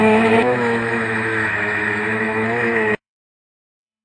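Model airplane's motor and propeller droning steadily in flight, heard from a camera on board, its pitch wavering slightly. It cuts off abruptly about three seconds in.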